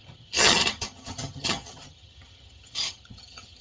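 Rustling and handling noise as a woven straw hat is picked up and handled: a louder rustle about half a second in, a few softer ones after it, and one more near the end.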